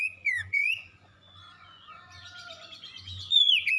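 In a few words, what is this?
magpie-robin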